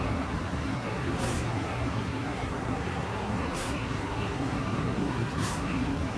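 Short hissing bursts from a Montana 94 spray can fitted with a Skinny 94 cap, about four quick sprays roughly two seconds apart, over a steady background rumble.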